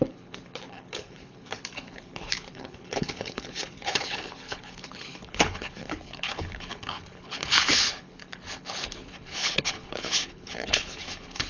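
Handling of takeout food containers and chopsticks: scattered clicks and taps with crinkling of packaging. A few louder rustles come in, the loudest about two thirds of the way through.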